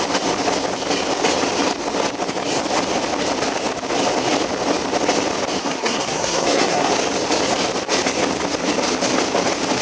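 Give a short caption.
Alaska Railroad passenger train running along the track: a steady rushing noise of wheels on the rails, with many small irregular clicks throughout.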